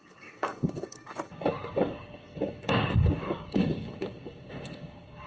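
Irregular knocks and taps from a tegek fishing pole being handled and turned in the hands against a table, the two loudest about two and a half and three and a half seconds in.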